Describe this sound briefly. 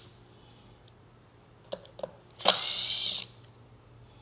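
Cordless power drill/driver running in three short bursts, backing out bolts from an electric unicycle's casing, its motor whine shifting in pitch as it spins.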